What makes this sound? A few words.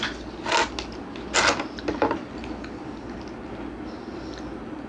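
food container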